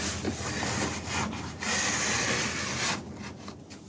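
A paper towel rubbed along a metal VW seat rail, wiping out old grease and grit, in two spells of rubbing with a short break between. The sound is faint and stops shortly before the end.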